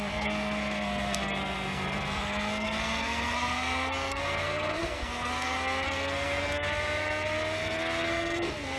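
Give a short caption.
Sport motorcycle's engine and exhaust at racing speed, its pitch climbing steadily under acceleration and dropping sharply at each gear change, several times.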